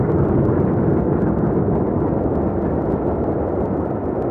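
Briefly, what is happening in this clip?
Clan Line, a rebuilt Southern Railway Merchant Navy class three-cylinder steam locomotive, working a passenger train past.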